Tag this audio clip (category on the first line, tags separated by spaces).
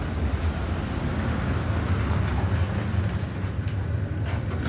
Sound effects > Vehicles
transportation bus